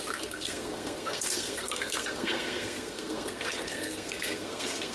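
Orange juice dripping and splashing into a pot of brine as an orange half is squeezed by hand, in irregular drips and small splashes.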